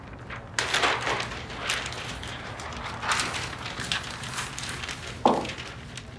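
Large sheets of printmaking paper rustling as they are handled and smoothed down by hand on a press bed, in uneven swishes, with a short knock near the end.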